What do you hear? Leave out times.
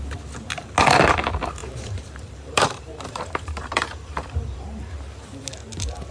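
Small props, a plastic water bottle among them, being set down and knocking against a plastic tub: four sharp knocks with small rattles between.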